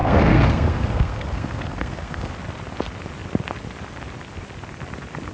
Glasson Moss, Cumbria, UK - Sphagnum Moss
Hydrophones in Sphagnum Moss
Glasson Moss Nature Reserve
24 April 2013, ~15:00